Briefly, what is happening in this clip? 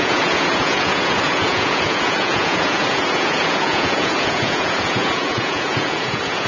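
Heavy rain falling steadily on puddles and grass.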